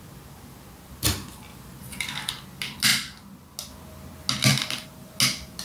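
A flat plastic pressing tool clacking on a tabletop as clay is pressed flat under it: irregular sharp taps and clicks, starting about half a second in.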